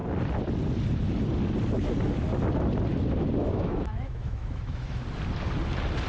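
Wind buffeting the microphone, a loud, steady low rumble over water noise from a boat out on open, choppy water. About four seconds in, the sound suddenly thins out in the middle range.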